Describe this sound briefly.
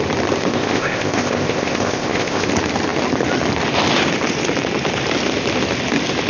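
Steady rain falling and pattering on surfaces.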